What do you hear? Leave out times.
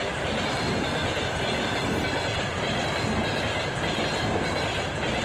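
TEP70BS diesel passenger locomotive passing at speed.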